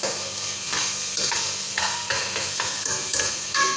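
Minced meat frying dry in a metal pot with a steady sizzle, the water cooked off. A metal spoon scrapes and knocks against the pot about ten times as it is stirred, each stroke with a short metallic ring.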